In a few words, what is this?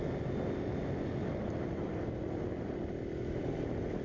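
motorcycle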